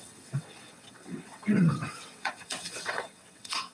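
Papers being handled at a desk: faint rustling and small clicks, with one sharper click near the end. A brief low murmur of a voice comes about two seconds in.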